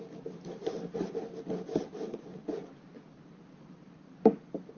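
Kitchen knife cutting and scraping fat from a seal flipper on paper over a counter, a quick run of rasping strokes for about three seconds. Near the end, a sharp knock followed by a lighter one.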